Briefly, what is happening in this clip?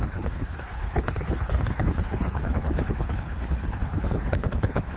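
Road noise from a moving car, with heavy wind buffeting on the microphone: a loud, dense low rumble full of crackles.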